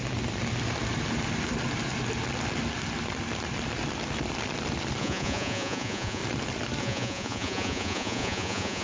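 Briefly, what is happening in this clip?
Heavy rain pouring down steadily onto a wet road and puddles, a dense, even hiss.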